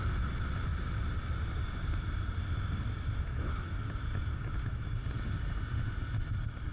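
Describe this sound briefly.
Motorcycle riding at steady cruising speed: the engine drones under a loud, continuous rush of wind on the microphone.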